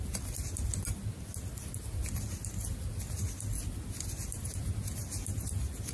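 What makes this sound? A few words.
knitting needles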